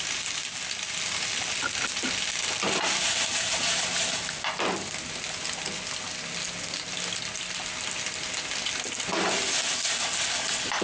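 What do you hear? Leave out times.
Macaroni, onion and other ingredients sizzling as they stir-fry in a frying pan. It is a steady hiss, broken a handful of times by a sharp scrape of the stirring utensil against the pan.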